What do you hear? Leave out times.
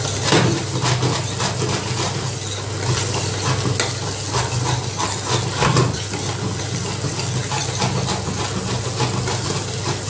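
Grated white gourd sizzling in ghee in a steel pan while a spatula stirs and scrapes it, with a few sharp knocks of the spatula against the pan. The gourd is being roasted to drive its water off before it browns.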